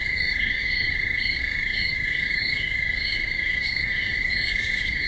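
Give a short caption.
Night chorus of calling animals, insects or frogs.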